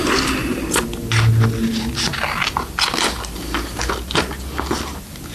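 Scissors cutting strips into a folded sheet of paper: a few faint, irregular snips.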